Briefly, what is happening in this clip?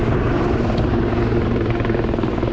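Quad outboard motors of a center-console boat idling in gear at slow speed: a steady, even engine drone.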